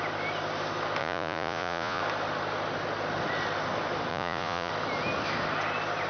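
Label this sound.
steam locomotive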